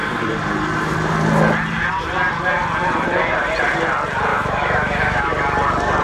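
AH-64D Apache attack helicopter in flight, its rotor chop a steady rapid low beat over the whine of its twin turboshaft engines.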